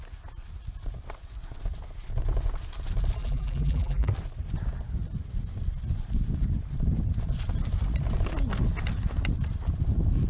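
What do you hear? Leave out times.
Wind rumbling on the camera microphone while a road bike's tyres grind over a rutted, sandy dirt track, with occasional sharp knocks and rattles as the bike jolts over bumps.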